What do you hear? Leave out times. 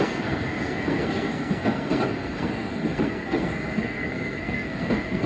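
Narrow-gauge steam train, the 1927 locomotive 'Plettenberg' with its wagons and coaches, rolling past at low speed. Wheels clack over the rail joints, with a thin high wheel squeal. The sound fades steadily as the train pulls away.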